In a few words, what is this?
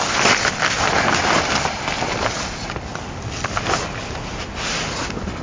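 camp cot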